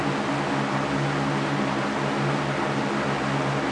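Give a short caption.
Large Mastercraft metal fan running at a steady speed: an even rush of air with a low, steady hum underneath.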